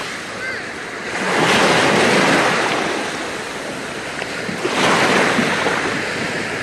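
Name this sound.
ocean waves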